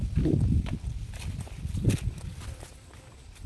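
Footsteps on a stone-slab path through dry grass: irregular steps with sharp clicks over a low rumble, easing off shortly before the end.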